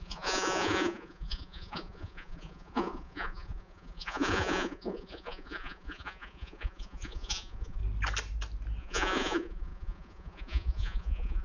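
Noodles slurped up from a bowl of broth: three long, loud slurps about four seconds apart, with small wet chewing clicks between them.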